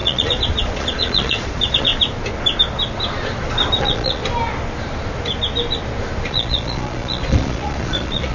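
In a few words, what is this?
chick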